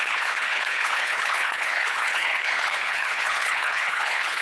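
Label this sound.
applause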